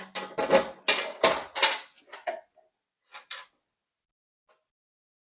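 Clicks and rattles of the Verkada AC42 controller's metal cabinet as its key lock is worked and the hinged front door is swung open. A quick run of sharp clicks in the first half, then two brief ones about three and a half seconds in.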